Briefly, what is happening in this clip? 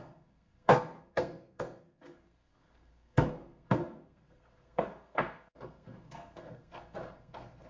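Hammer blows on a tool held against thin sheet metal, punching a starter hole: sharp metallic strikes in short runs of two to five, with pauses between.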